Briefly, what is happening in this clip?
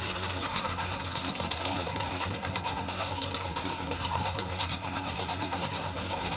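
1971 Pontiac GTO's 455 H.O. V8 idling steadily, heard at its dual exhaust tips.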